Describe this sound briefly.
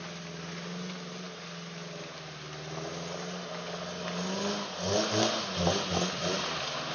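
Four-wheel-drive SUV engine revving hard again and again.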